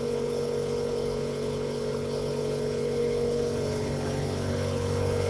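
Steady mechanical hum made of several steady tones. A brief falling glide in pitch comes about three and a half to four and a half seconds in, and the hum grows slightly louder after it.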